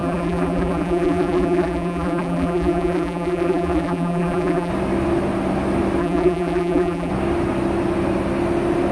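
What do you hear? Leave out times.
JCB 3DX backhoe loader's diesel engine running steadily with an even hum as the machine moves slowly through mud.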